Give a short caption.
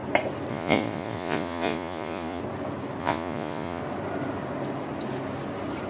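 Metal kitchen bowls being scrubbed by hand at a sink: steady rubbing on metal.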